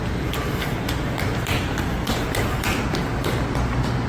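Footsteps clicking on a hard polished concrete floor: a string of sharp clicks, about two to three a second at uneven spacing, over a steady low hum.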